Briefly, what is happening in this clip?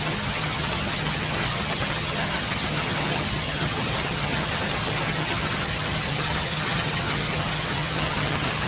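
Steady high-pitched drone of insects, unbroken throughout.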